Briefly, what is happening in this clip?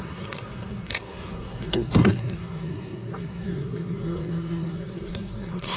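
Steady low hum of a boat engine.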